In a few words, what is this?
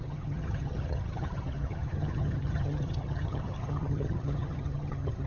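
wind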